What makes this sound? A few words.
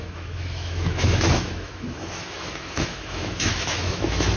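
vehicle engine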